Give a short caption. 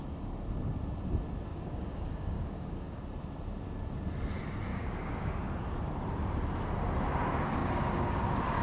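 Heavy diesel truck engine running steadily at a worksite.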